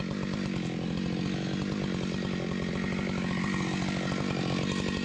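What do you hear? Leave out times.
Husqvarna two-stroke chainsaw cutting through a tree trunk at high revs, the engine note repeatedly dipping and climbing back as the throttle is eased and squeezed.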